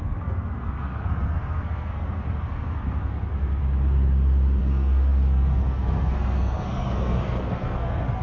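Heavy truck traffic crossing the road bridge overhead: a steady low rumble that swells about halfway through.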